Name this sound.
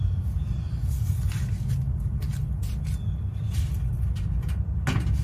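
rumble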